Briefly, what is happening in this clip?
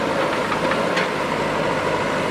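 JCB 3DX backhoe loader's diesel engine running steadily as a continuous drone while the backhoe digs, with a few short, sharp knocks scattered through it.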